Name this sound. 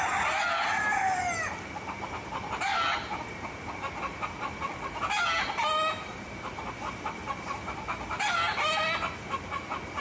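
rooster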